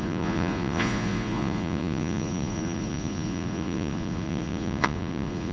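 Steady low machine hum of an aluminium corner crimping machine running, with a light click about a second in and a sharp metallic click about five seconds in.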